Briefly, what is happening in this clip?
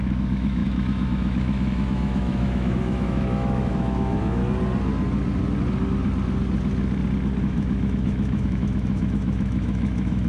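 Snowmobile engine running steadily at cruising speed on a trail ride.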